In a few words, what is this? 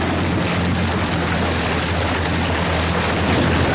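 jet ski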